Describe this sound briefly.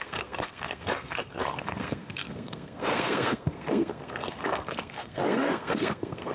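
Close-miked eating.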